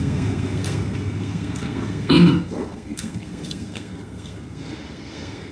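Chewing and faint crunching of rice with crisp-fried bitter gourd and onion, with a few soft clicks. A short, loud throat-clearing sound comes about two and a half seconds in.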